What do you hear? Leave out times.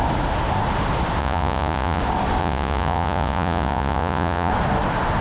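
Car driving at a steady pace: continuous engine, tyre and road noise.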